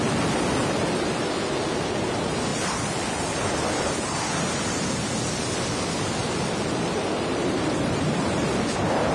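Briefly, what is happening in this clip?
Wind rushing steadily across the microphone.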